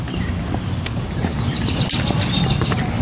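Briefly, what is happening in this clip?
Scattered light taps and scrapes on a concrete sidewalk from a toddler's sandalled footsteps.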